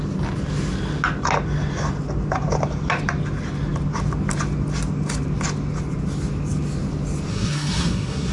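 Aluminum grease cap being screwed by hand onto a trailer wheel hub: irregular small clicks and light scraping of the cap, its threads and fingers, most of them between about one and six seconds in, over a steady low hum.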